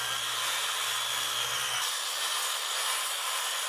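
Circular saw cutting through a plywood Warmboard radiant-heat subfloor panel: a loud, steady whine of the blade in the cut.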